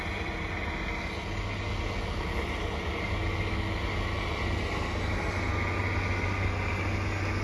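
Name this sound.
truck engine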